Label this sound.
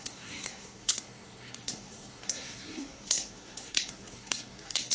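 battery handling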